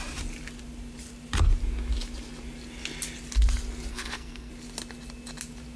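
Trading cards being handled on a tabletop by a gloved hand: two soft thumps, the first about one and a half seconds in and the louder-sounding second a couple of seconds later, with faint clicks and light rustling between.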